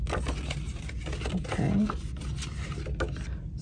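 Cut cardstock petal shapes rustling and flexing as they are handled and unfolded: a scatter of light crinkles and small clicks.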